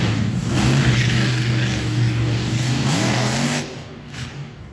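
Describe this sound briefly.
Monster truck engine running at a loud idle with a few throttle surges.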